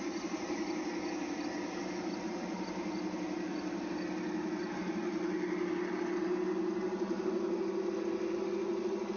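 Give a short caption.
G-scale model SD-45 diesel locomotives running on garden railway track: a steady mechanical hum and whine.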